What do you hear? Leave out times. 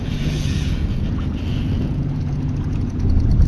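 Spinning reel being cranked to bring in a hooked bonefish on light tackle, its gears whirring, over a steady low rumble.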